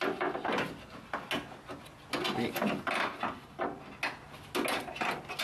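Hand tool working loose the fasteners of a truck's plastic front grille: several short bursts of clicking and plastic rattling.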